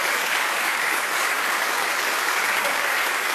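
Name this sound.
applause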